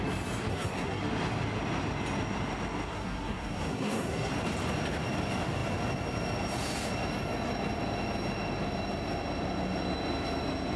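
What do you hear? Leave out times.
Freight train rolling past with a steady rumble of wheels on rail and long, high wheel squeals.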